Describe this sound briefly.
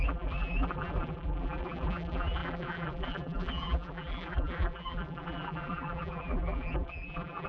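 Strong wind rushing over the microphone of a camera flying with a paraglider, with frequent buffeting knocks. Over it a paragliding variometer beeps in broken runs of a high tone whose pitch wavers up and down: the vario signalling climb in thermal air.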